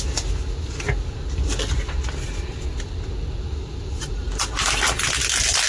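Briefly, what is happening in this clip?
A few soft clicks of cards being handled.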